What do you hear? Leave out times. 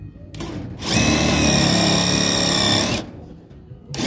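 Power drill running in two bursts.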